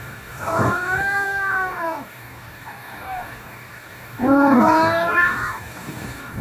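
A cat giving three drawn-out, wailing meows: a long one about half a second in, a short faint one, then the loudest about four and a half seconds in.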